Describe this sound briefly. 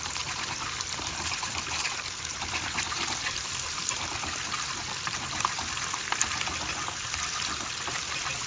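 Onion and homemade tomato paste frying in hot oil in a pan, stirred together: a steady sizzle with scattered small crackles.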